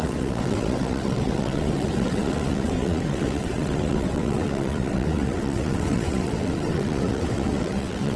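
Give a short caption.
Sea surf breaking over dark volcanic basalt rocks, a continuous low rumble of waves and churning foam.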